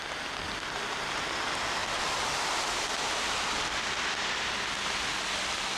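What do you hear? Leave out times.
Boeing 747 freighter's four jet engines at takeoff power, heard through heavy rain.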